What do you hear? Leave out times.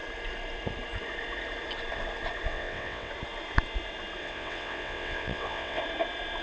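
Swimming pool heard from underwater: a steady muffled hum with several held tones, soft swishes of water as swimmers move, and scattered short clicks and knocks.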